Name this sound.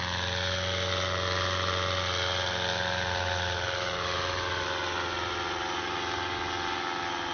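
paramotor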